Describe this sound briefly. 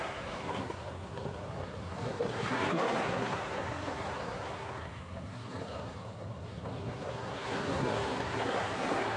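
Ocean surf on a beach: waves washing in and drawing back.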